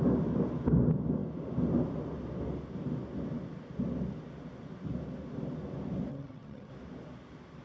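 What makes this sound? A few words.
thunder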